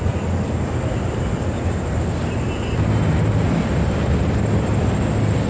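Steady low rumble of city background noise, like distant traffic, growing a little louder about two and a half seconds in.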